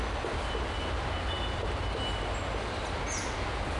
Parque - Tenente Siqueira Campos - Trianon - Rua Peixoto Gomide, 949 - Cerqueira César, São Paulo - SP, 01409-001, Brasil - Silencio e contraste
O local e uma passagem com pouco fluxo de pessoas e bastante arvores, foi utilizado um gravador tascam dr-40 fixado em um tripé.